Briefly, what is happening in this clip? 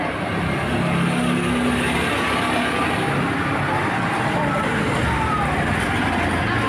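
Steady road traffic noise, a low rumble of passing vehicles, with indistinct voices over it.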